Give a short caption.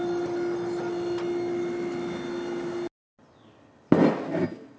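Hydraulic forging press running with a steady hum while a hot steel billet is split in a splitting die.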